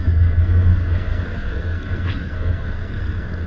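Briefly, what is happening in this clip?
Wind buffeting a deck-mounted camera's microphone on a sailing dinghy under way, with water rushing and splashing along the hull.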